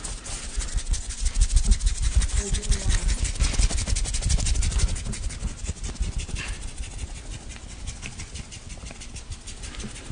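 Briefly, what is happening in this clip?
Bare hands rubbing and sliding fast against each other right at a microphone: skin-on-skin swishing in quick, continuous strokes.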